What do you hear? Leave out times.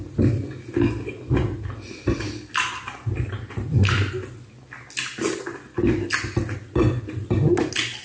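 Close-up chewing and lip smacking of a person eating rice and vegetables: a steady run of short, wet clicks and smacks.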